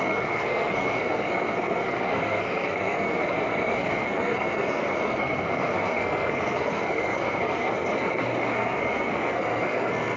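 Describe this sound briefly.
Primus MFS multi-fuel backpacking stove burning kerosene with its control valve fully open: a steady rushing burner noise with a thin high tone running through it, heating a pot of water close to the boil.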